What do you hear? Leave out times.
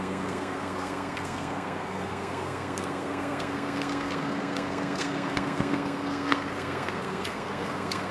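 Eating by hand: fingers mixing and squishing rice and curry on plates.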